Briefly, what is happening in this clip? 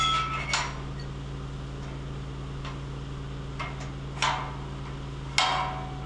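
Rusty steel pipe gate clanking and ringing as someone climbs over it.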